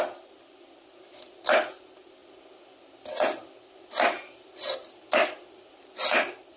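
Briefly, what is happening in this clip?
Kitchen knife slicing ginger root on a wooden cutting board: about ten short, faint cuts, spaced unevenly.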